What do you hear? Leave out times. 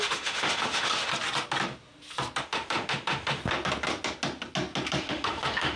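Cake batter being mixed by hand in a plastic bowl, a runny mix of eggs, melted margarine and yogurt.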